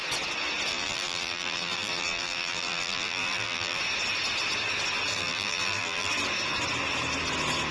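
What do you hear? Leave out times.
Sport motorcycle engine running hard at speed, its pitch rising and falling through the corners, under a heavy rush of wind over the onboard microphone.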